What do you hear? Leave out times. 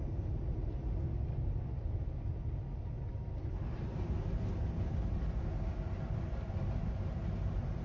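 Steady road and engine noise heard from inside a moving vehicle.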